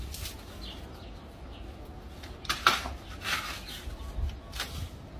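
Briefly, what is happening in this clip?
A blade chopping and cutting into the soft, fibrous stems at the base of a banana plant: a series of irregular sharp chops.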